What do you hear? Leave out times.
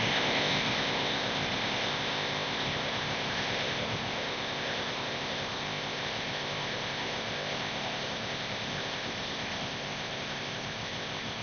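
Steady rain: a loud, even hiss that doesn't let up.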